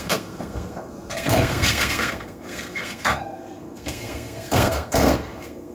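Baking sheet being slid onto a metal oven rack and the oven door shut: light clicks and scrapes, then two louder thumps about five seconds in.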